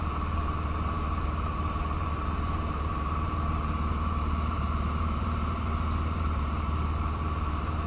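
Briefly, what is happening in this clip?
Cessna 150's four-cylinder Continental O-200 engine and propeller droning steadily at cruise power, heard from inside the cockpit with an even rushing hiss of airflow over it.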